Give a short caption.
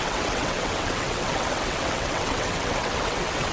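A steady, unchanging rushing hiss that spreads evenly from low to high pitches, with no breaks or separate sounds.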